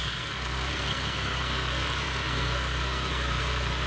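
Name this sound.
motorcycle engine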